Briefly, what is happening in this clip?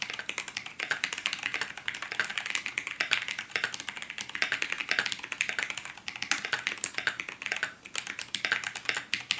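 Typing on a KBD75v2 mechanical keyboard with Zealios tactile switches, an aluminium plate and Durock stabilisers: a dense, fast run of key clacks.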